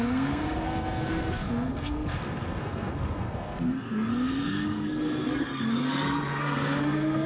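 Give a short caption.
Drift car engines revving hard, their pitch climbing and dropping back again and again, with tyres squealing and scrubbing as the cars slide sideways through the corners.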